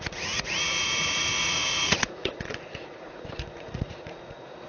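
Hand-held power drill boring a small hole in the finned aluminium housing of a voltage regulator held in a vise. The motor whines up to speed, runs steadily for about a second and a half, then stops suddenly. A few light clicks and taps of the part being handled follow.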